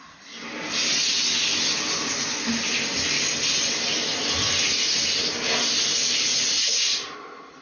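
Water running in a steady, loud hiss for about six seconds, dipping briefly, then cut off suddenly.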